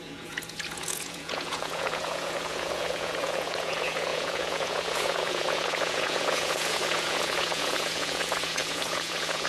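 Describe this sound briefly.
Stuffed chicken keema kachuri deep-frying in hot refined vegetable oil in a metal kadai.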